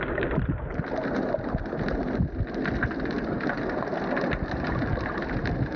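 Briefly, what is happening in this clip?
Water splashing and churning against an action camera carried by a swimmer kicking with fins, loud and dense with many small splashes.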